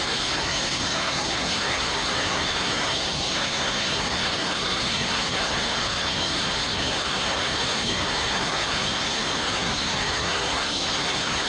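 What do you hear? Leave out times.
Turbomeca Arriel 1D1 turboshaft engine running steadily: a loud, even turbine rush with a steady high whine over it.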